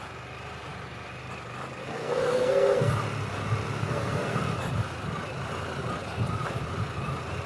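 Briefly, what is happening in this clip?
Harley-Davidson Pan America's V-twin engine running under way on a dirt trail.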